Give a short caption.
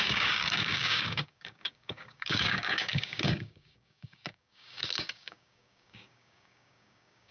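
Plastic toy vehicles clattering and scraping against the model layout close to the microphone, in three bursts.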